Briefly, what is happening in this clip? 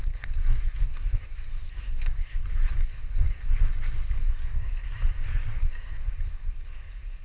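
Mountain bike descending a dirt singletrack at speed: heavy wind rumble on the camera microphone over the hiss of tyres on dirt and leaves.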